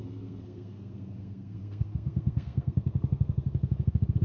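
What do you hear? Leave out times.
Yamaha SR400's single-cylinder four-stroke engine through a Goods tapered cone slip-on muffler.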